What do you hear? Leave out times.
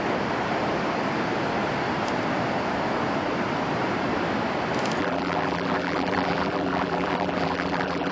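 Ocean surf breaking on a sandy beach: a steady, continuous wash of waves.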